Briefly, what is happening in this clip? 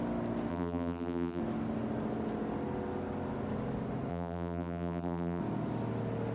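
ACA Allertor 125 rotating outdoor warning siren sounding its steady Alert tone on a monthly test, with several tones held together.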